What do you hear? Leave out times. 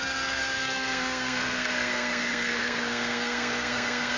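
Kawasaki Z800's inline-four engine cruising at a steady speed on the highway.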